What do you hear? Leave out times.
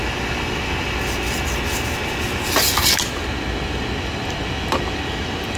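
Steady fan hum from a Sovol SV02 3D printer, with handling noise.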